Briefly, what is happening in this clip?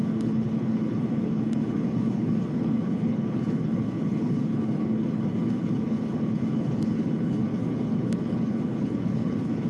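Jet airliner cabin noise while descending to land: a steady roar of engines and rushing air heard from inside the cabin, with a low hum and a thin high whine running through it.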